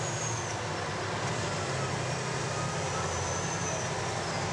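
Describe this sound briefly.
Caterpillar 657 twin-engine scrapers' diesel engines running under load, a steady heavy drone.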